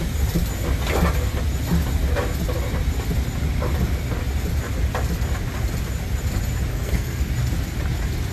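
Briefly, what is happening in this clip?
A large engine running with a steady low rumble, with scattered clicks and knocks over it.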